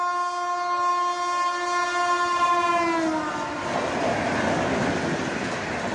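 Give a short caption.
Train horn in two long multi-tone blasts, each dropping in pitch as the locomotive passes.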